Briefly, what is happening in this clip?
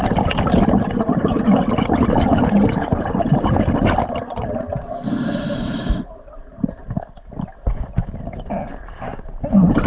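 A scuba diver breathing through a regulator underwater.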